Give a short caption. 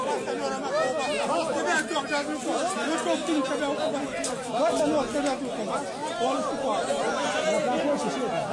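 Several people talking and calling out at once: a steady chatter of overlapping voices.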